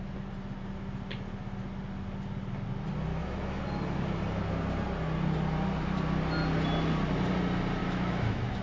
金崙村, Taimali Township - Small village
In front of the convenience store, Hot weather, Traffic Sound, Small village
Zoom H2n MS+XY